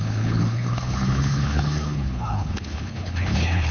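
A motor vehicle's engine passing close by on the road, its pitch rising and then falling, over a steady low hum. A single sharp crack comes near the end, a cricket bat striking a tennis-taped ball.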